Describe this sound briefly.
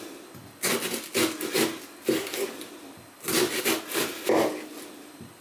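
A sharp kitchen knife slicing horizontally into a halved onion on a cutting board.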